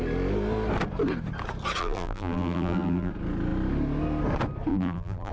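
Motor vehicle engine revving loudly, its pitch wavering up and down in two long surges.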